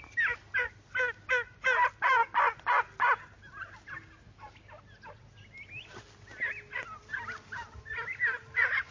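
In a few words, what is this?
turkey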